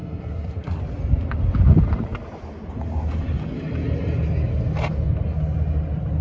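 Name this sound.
machinery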